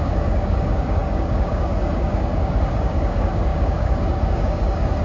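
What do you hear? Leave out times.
Diesel-electric locomotive idling: a steady low engine rumble with a hum of several steady tones.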